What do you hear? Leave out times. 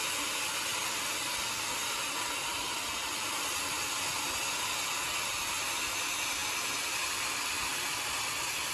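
Vertical band sawmill running steadily, a constant hissing whir from the blade and machinery while the log has not yet reached the blade.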